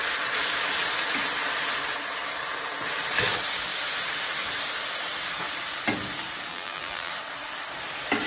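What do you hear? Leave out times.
Tortillas and shredded beef sizzling on a Blackstone flat-top griddle.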